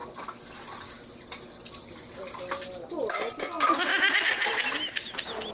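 Tap water running into a sink as dishes are washed. About three seconds in, a louder run of quick calls that bend up and down joins in, with some clinks.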